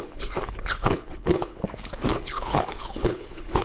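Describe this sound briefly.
Shaved ice being chewed close to a clip-on microphone.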